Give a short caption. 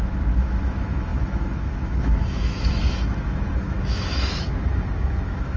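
Vehicle engine and road noise heard from inside the cabin, a steady low rumble as it drives slowly.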